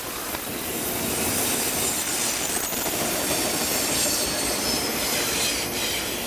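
CN freight train's autorack cars rolling past close by: steel wheels on the rails give a loud, steady rushing clatter with a faint high-pitched wheel squeal.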